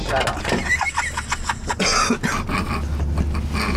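A man coughing and laughing in short bursts over the low, steady hum of the van.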